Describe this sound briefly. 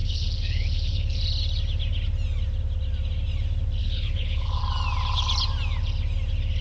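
Small birds chirping and twittering in bursts over a steady low hum.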